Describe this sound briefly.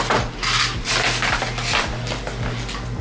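Small objects being handled and set down on a bed tray, with light clatters and clinks among irregular rustling of bedding and paper, over a steady low hum.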